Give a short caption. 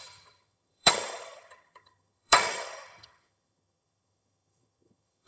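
Hammer striking a brass drift to drive a tapered pin home into a gear shaft.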